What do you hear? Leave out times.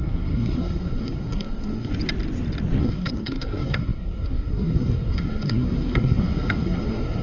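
Wind buffeting the microphone of a camera held on a stick during a tandem paraglider flight: a loud, steady low rumble throughout.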